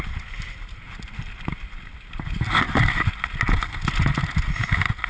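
Mountain bike riding fast down a rough dirt trail: knobbly tyres rumbling over the ground and the bike rattling and clattering over bumps, the knocks coming thicker and louder from about halfway through.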